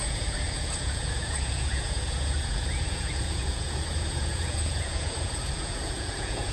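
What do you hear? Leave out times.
Steady outdoor background: a low rumble under a constant high-pitched insect drone, with a few faint chirps.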